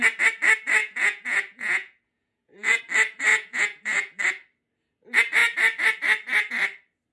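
Acrylic Big Bore mallard duck call blown by mouth, giving three strings of about seven short quacks each, with a brief pause between strings.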